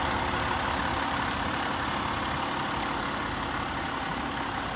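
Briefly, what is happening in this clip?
Hydraulically driven Atlas Copco air compressor running loud and steady over the truck's idling DT530E diesel.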